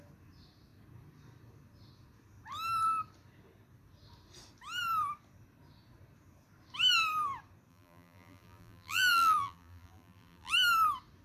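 A very young kitten meowing, crying for its mother: six high-pitched meows about two seconds apart, each rising then falling in pitch, starting about two and a half seconds in, the last cut off at the end.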